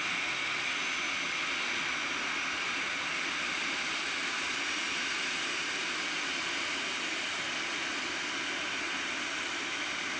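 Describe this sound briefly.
Airbus A320-214's CFM56 turbofan engines running steadily at low taxi power as the airliner turns and lines up on the runway, a continuous jet whine and rush with no change in thrust.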